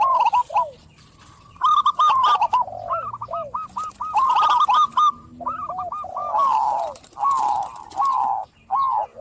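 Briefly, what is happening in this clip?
Zebra dove (perkutut) cooing loudly in repeated phrases, with short pauses between bouts.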